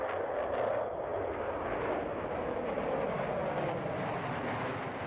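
Jet noise from an F-15 fighter's twin turbofan engines as it flies a display pass overhead. The loud, continuous rush eases off slowly near the end.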